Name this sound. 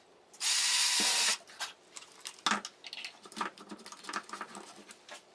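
drill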